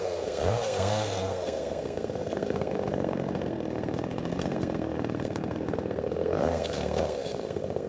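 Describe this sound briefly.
Two-stroke chainsaw revving up and down again and again, with longer stretches held at high revs as it cuts through a felled tree trunk.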